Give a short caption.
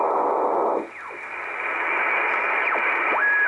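Icom communications receiver in upper sideband being tuned by hand across the 12.8–13 MHz shortwave band: a steady hiss of static with whistles sliding up and down in pitch as signals pass through the tuning.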